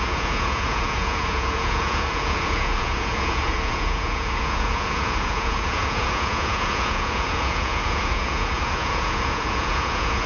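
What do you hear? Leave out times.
Eurocopter AS350 B3e helicopter in steady flight: the single Arriel 2D turboshaft whining with a few high steady tones over the fast low beat of the main rotor and rushing air, unchanging in level.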